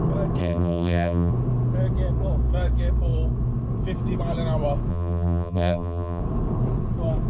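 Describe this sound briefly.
Turbocharged 2.0-litre four-cylinder engine of a Mk7 Golf GTI tuned to around 500 bhp, heard from inside the cabin.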